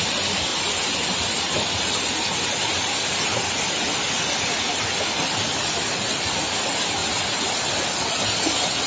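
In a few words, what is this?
waterfall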